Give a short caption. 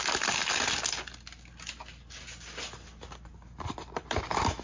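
Packaging of a Pokémon trading-card mystery box being torn open and crinkled by hand.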